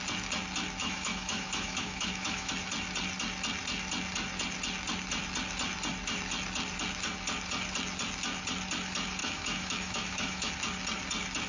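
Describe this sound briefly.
Small puffed-snack extruder running while it makes corn puffs.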